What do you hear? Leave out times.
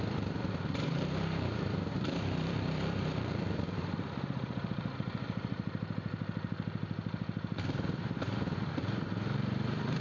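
Lifan 8 hp KP230 single-cylinder four-stroke engine running steadily, with an even, rapid exhaust beat.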